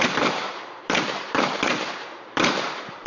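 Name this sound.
gunshots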